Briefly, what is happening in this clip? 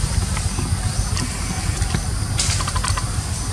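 Forest ambience: a steady high insect drone over a low rumble.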